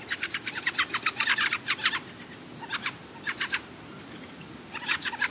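Fieldfare giving its harsh chuck-chuck call: a fast rattling run of chacking notes, about eight a second, from about half a second to two seconds in, a few single notes in the middle, and a second run near the end.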